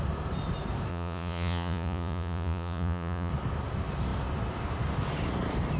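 Steady low rumble of a vehicle travelling along a town road, with road noise and a brief hiss about one and a half seconds in.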